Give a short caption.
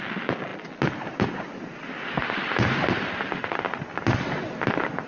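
Aerial firework shells bursting overhead: a quick irregular series of about fifteen sharp bangs of differing loudness.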